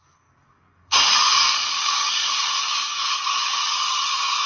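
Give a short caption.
Compressed air from a portable air tank rushing through a blow gun.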